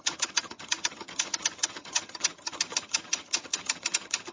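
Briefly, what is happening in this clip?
Typewriter being typed on.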